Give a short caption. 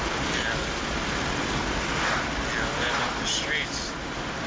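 Steady road and engine rumble inside a moving car's cabin, with a voice talking on and off over it.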